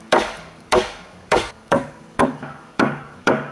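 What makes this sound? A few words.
hammering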